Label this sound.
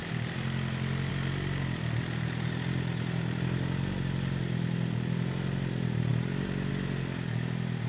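motorcycle engine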